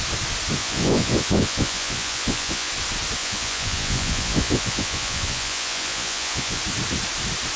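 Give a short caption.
Wind buffeting the microphone of a motorcycle-mounted camera while riding slowly: a steady hiss broken by irregular low thumps and rumbles.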